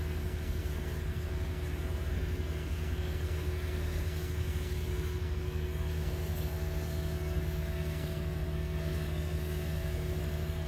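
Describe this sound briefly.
Liebherr LB35 drilling rig's diesel engine and hydraulics running steadily while the drill bores a hole, heard from inside the operator's cab: an unbroken deep drone with a constant hum over it.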